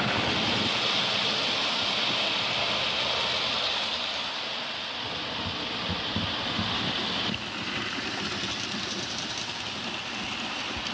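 OO gauge model trains running on the layout's track: a steady whirring hiss of wheels and motors with faint clicks over the rail joints. The sound changes abruptly about seven seconds in.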